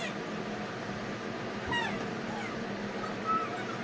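A cat meowing in short calls that fall in pitch, one right at the start and another about two seconds in, over a steady background hiss.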